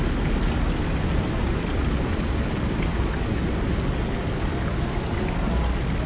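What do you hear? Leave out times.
Water splashing steadily from tiered stone garden fountains into their basins, with a low rumble that comes and goes.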